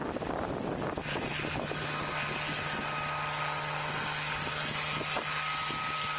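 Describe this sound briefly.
Bell 47 helicopter flying low overhead, its piston engine and rotor running steadily, the pitch slowly sweeping as it passes.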